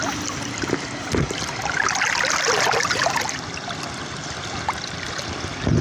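River current gurgling and sloshing around a camera held half under the water surface, louder for about a second a little past one and a half seconds in. Two dull knocks, about one and five and a half seconds in.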